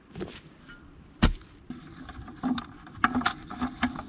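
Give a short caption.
Footsteps on dry grass and fallen leaves.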